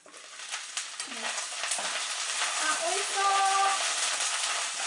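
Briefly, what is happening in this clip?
Nanohana (rapeseed greens) frying in garlic oil in a frying pan.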